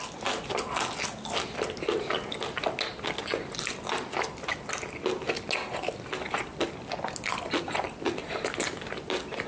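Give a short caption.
A person biting and chewing crisp tortilla chips dipped in salsa: a dense, uneven run of sharp crunches.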